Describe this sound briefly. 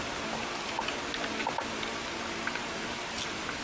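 Irregular clicks, taps and knocks of hard plastic and metal parts being handled as the top-mounted intercooler is fitted back over the engine.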